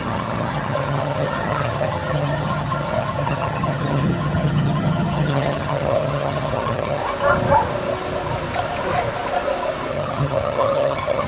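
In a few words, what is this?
animal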